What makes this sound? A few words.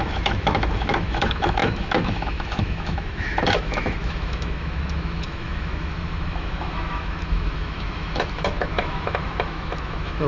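screwdriver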